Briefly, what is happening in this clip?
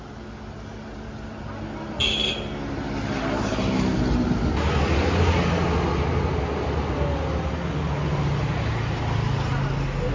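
A motor vehicle passes on the road.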